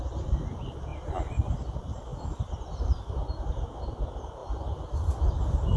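Wind rumbling on the microphone, gusting much louder about five and a half seconds in, with faint birdsong in the background.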